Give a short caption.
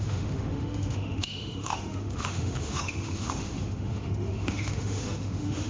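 Crunchy biting and chewing of raw vegetables, yardlong bean pods among them, with scattered crisp snaps and crunches, over a steady low hum.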